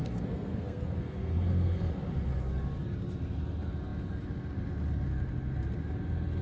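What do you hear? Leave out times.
A vehicle engine idles steadily, heard from inside the vehicle as a low rumble with a steady hum.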